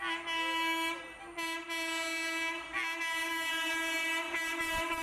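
Electric locomotive horn sounding in long blasts broken by short gaps as the train approaches at speed. The rumble of the train rises near the end as it reaches the platform.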